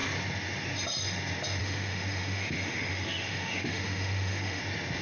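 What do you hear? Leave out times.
Wooden paddles knocking and scraping against a large aluminium pot as thick harees (wheat and meat porridge) is stirred and beaten.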